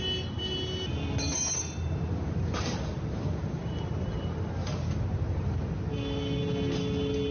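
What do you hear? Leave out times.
Street traffic rumbling in the background with vehicle horns sounding.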